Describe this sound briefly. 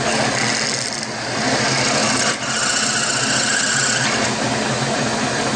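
Milling machine spindle running as a twist drill bores a 6 mm hole through a small metal block: a steady hum with a hiss of cutting noise.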